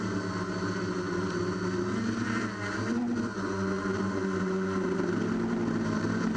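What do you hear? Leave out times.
Traxxas Aton quadcopter's motors and propellers whirring, loud and close from the camera mounted on the drone, their pitch rising and falling again and again as the throttle changes in flight.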